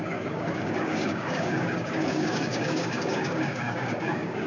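Steady low drone of a fishing boat's engine running.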